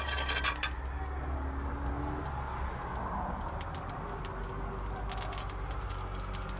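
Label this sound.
spoon scraping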